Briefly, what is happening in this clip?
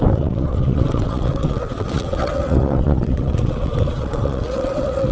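Sur-Ron Light Bee X electric dirt bike ridden fast over bumpy trail. Its electric motor and drivetrain whine rises and falls with speed, over heavy wind rumble on the microphone, with scattered clicks and knocks from the bumps.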